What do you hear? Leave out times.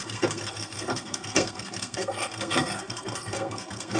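Sewing machine stitching a seam through gathered fabric, its needle clattering rapidly with a steady motor hum.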